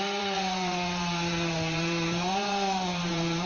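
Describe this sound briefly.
Chainsaw cutting into a eucalyptus trunk, its engine note held high with repeated short dips as the chain digs into the wood.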